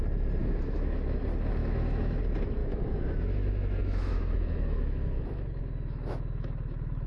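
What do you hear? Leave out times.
2024 BMW R1300GS's boxer-twin engine running on the road, heard with wind noise through a microphone inside the rider's helmet.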